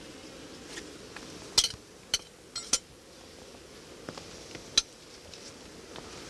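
Wooden beehive frames knocking and clicking against the hive box as they are moved apart: a cluster of sharp knocks a little past one and a half seconds in, and one more about five seconds in. Underneath runs the faint low hum of a strong honeybee colony.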